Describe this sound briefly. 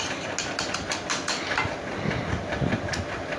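Metal wire whisk beating eggs with spices in a plastic bowl.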